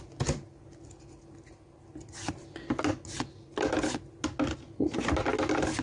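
Pokémon trading cards being slid off the front of a hand-held stack and flicked to the back one by one: short papery swishes and snaps at uneven intervals, two near the start, then a pause of a second or so, then a quicker run through the second half.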